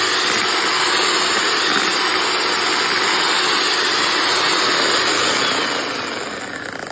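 Kenwood electric hand mixer running steadily, its twin beaters whipping a thick cream mixture in a plastic bowl. The whirring dies away over the last two seconds.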